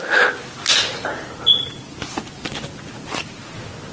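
A few faint, scattered clicks and taps of a key being handled in the hands, in a quiet room; no engine starts.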